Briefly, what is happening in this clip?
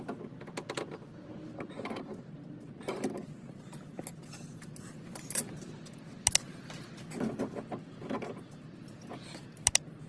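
Irregular metallic clinks and taps of brass pipe fittings and tools being handled.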